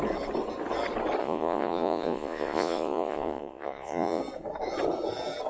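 Steady rushing wind and running noise on the open deck of a moving Seatran passenger ferry, with wind buffeting the microphone.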